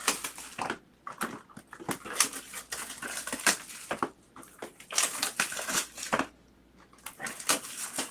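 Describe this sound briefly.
Plastic shrink-wrap and foil trading-card packs crinkling and rustling in clusters as card boxes are handled, with light knocks among them.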